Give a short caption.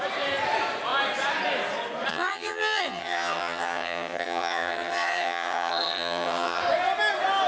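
Coaches and spectators shouting and calling out in a large gym, their voices echoing.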